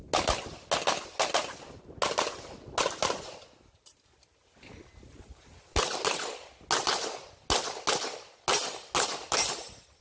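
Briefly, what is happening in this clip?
A rapid string of handgun shots, about thirty in all, mostly fired in quick pairs.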